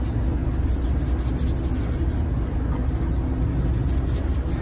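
Light scratchy rubbing and shaking as seasoning is rubbed by a gloved hand into a split mackerel and shaken from a small shaker onto the fish, over a steady low rumble.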